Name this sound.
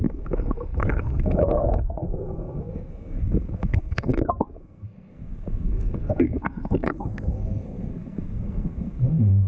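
water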